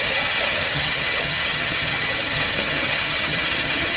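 Aerosol can of chain lube spraying onto a turning motorcycle drive chain in one long, steady hiss.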